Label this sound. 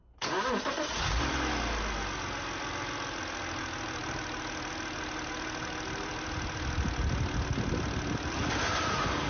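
car engine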